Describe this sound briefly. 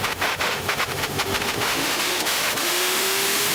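Aprilia SXV 550 supermoto's V-twin engine with a full titanium Akrapovic exhaust, heard from on board the bike on track.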